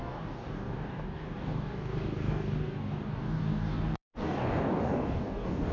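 Road traffic passing close by: a vehicle's engine hum grows louder and fades over a few seconds. The sound drops out completely for a moment about three and a half seconds in, then steady traffic noise resumes.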